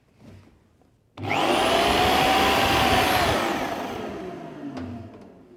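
A Titan TTB430VAC 1400 W wet and dry vacuum cleaner and a corded power drill plugged into its tool socket start up together about one and a half seconds in: the socket's auto-start switches the suction on with the tool. Both run for about two seconds with a high whine, then wind down and fade away over the next two seconds.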